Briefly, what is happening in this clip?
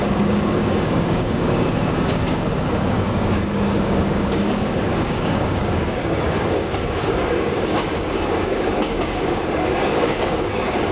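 Diesel railcar running along the line, heard from the cab: steady running noise with wheels clicking over rail joints.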